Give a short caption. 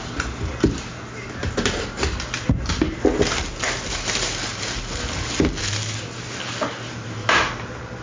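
Hands handling shrink-wrapped cardboard trading-card boxes: the plastic shrink wrap crinkles as it is pulled off, with repeated taps and knocks of the boxes against each other and the table, over a steady low hum.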